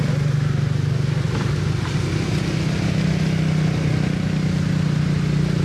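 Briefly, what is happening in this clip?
Steady low-pitched hum of an engine running, unchanging throughout.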